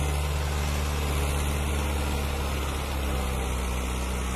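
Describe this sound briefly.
Mahindra Arjun 555 DI tractor's four-cylinder diesel engine running hard under heavy load, pulling a fully loaded sand trolley and straining enough to lift its front wheels. The engine note is steady, shifting slightly in pitch a few times.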